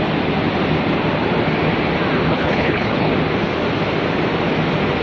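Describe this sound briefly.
Automatic folder gluer running, a steady even mechanical noise from its belt conveyors and drive as corrugated carton blanks feed through, with a faint low hum underneath.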